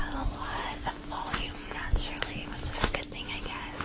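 Soft whispering over the rustle of long hair handled by fingers, with a few sharp little clicks and a faint steady hum underneath.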